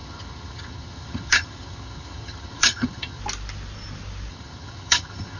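Bonsai cutter biting into a crape myrtle branch stub: four sharp snips spread over several seconds, with fainter ticks between them.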